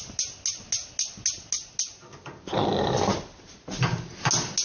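Gas range spark igniter clicking steadily, about four clicks a second, while a burner is being lit. The clicking stops for about two seconds midway, when a short rough rasping sound comes, and starts again near the end.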